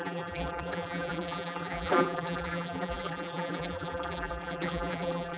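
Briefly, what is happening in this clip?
Diced animal fat rendering in a stainless steel pot, a steady low sizzle and bubble.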